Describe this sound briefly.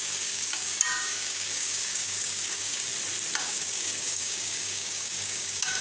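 Sliced onions sizzling steadily in hot oil in a frying pan, stirred with a slotted spatula that clinks against the pan now and then.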